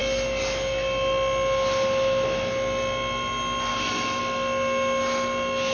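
Steady machine hum with a constant whining tone, unchanging in pitch, from equipment running in a vehicle repair shop.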